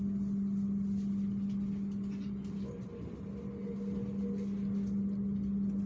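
Steady hum and rumble inside a moving passenger train coach, with a faint higher tone joining for about two seconds near the middle.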